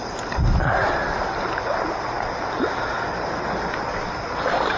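Steady low rush of flowing river water, with a muffled bump about a second in and a few faint clicks.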